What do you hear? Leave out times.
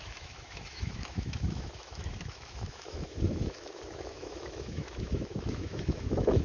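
Uneven low rumbling and bumping from a vehicle being ridden slowly over a rough grass-and-dirt field track, with a few faint rattling clicks.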